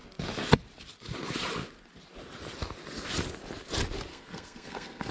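Irregular rustling, scraping and handling of camping gear while camp is set up, with one sharp knock about half a second in.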